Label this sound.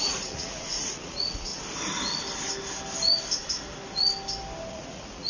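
bird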